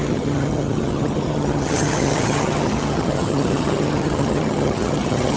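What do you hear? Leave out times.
Ocean surf breaking and washing around the shallows, a steady roar of white water, with wind buffeting the microphone.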